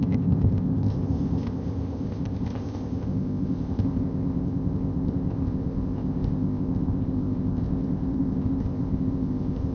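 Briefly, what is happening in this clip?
Car engine and road noise heard from inside the cabin, running at a steady, unchanging pitch with no revving: a car cruising at an even, gentle pace.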